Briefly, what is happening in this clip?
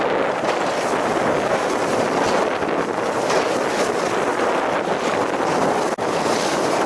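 Wind rushing over the microphone of a camera carried downhill at speed on skis, a steady loud roar mixed with the hiss of skis on packed snow.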